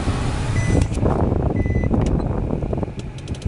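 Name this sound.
reverse beeper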